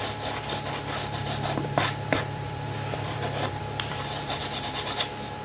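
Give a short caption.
Fingers rubbing and smearing acrylic paint across a painted canvas: soft, uneven scratchy rubbing strokes.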